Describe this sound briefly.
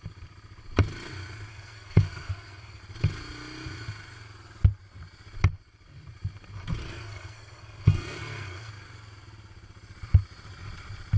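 ATV engine running in thick mud.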